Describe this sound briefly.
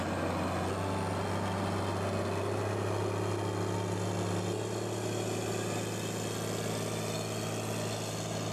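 Dresser 850 motor grader's diesel engine running steadily under load as its blade pushes and spreads clay.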